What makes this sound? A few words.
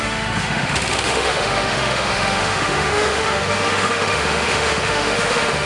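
small engine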